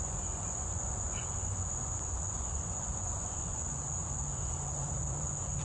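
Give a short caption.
Insects keeping up one steady, high-pitched drone over a low rumble.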